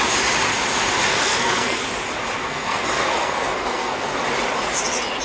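Toei 6300 series subway train (later batch, Mitsubishi IGBT-VVVF drive) running through a tunnel: a loud, steady rumble of wheels on rail, with a few sharp clacks near the end.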